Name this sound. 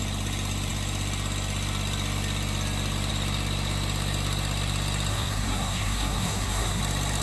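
tractor engine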